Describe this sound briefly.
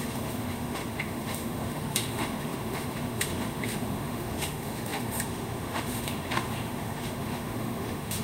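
Close-miked chewing of spoonfuls of bibimbap (rice mixed with seasoned vegetables), with scattered sharp clicks over a steady low hum.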